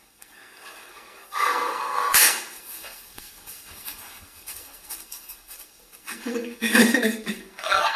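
A woman breathing hard and panting through her nerves while hard wax sets on her upper lip before a painful pull. A breathy rush about one and a half seconds in ends in one sharp click, and panting, half-voiced breaths come near the end.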